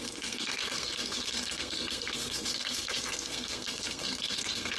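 Salmon fillet searing skin-side down in hot oil in a 7-inch cast iron skillet, a steady sizzle with a dense crackle of small pops.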